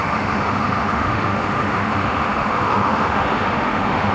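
A truck engine idling, a steady continuous hum.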